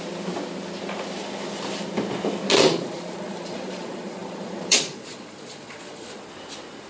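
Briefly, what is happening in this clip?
Pool balls clacking during play: a handful of sharp, separate clicks and knocks.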